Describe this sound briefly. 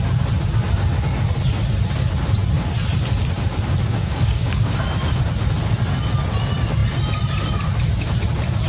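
Steady high-pitched insect drone, like cicadas or crickets, over a constant low rumble, with faint short chirping calls now and then.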